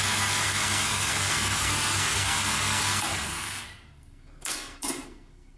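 Hydraulic elevator pump unit running with a loud, steady hum and hiss, then winding down and stopping a little past halfway. About a second later come two sharp clicks, typical of the controller's relay contactors dropping out.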